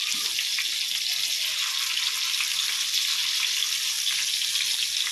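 Chicken pieces shallow-frying in hot oil in a nonstick pan, sizzling steadily with fine crackles.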